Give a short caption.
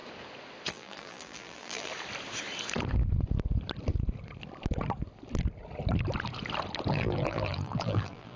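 Shallow surf washing in with a steady hiss.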